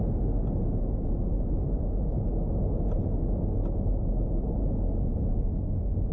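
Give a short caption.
Cabin noise of a Dodge Grand Caravan minivan driving over gravel: a steady rumble of engine and tyres, with a few faint ticks.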